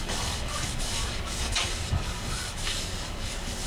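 A rag soaked in mineral spirits rubbed along a painted wooden sledgehammer handle: irregular wiping and scuffing strokes.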